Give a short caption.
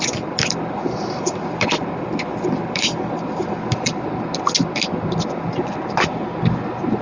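Scattered light clicks of typing on a computer keyboard, in irregular runs and single taps.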